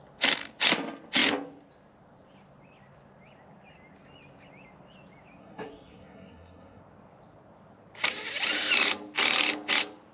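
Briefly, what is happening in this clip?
Cordless drill driving wood screws through an aluminium sign into a wooden post, in short trigger bursts.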